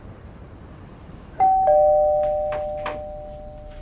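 Two-tone doorbell chime, ding-dong: a higher note about one and a half seconds in, then a lower note a moment later, both ringing on and fading slowly.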